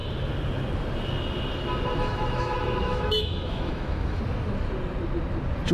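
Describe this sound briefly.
Riding noise from a motorcycle in city traffic: a steady low rumble of engine, road and wind.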